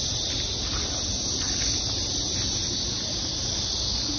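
A chorus of cicadas buzzing, a steady high-pitched drone, over a low rumble. A short, low pitched sound is heard briefly near the end.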